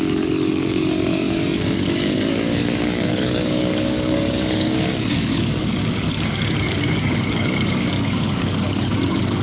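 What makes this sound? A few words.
motorcycle engine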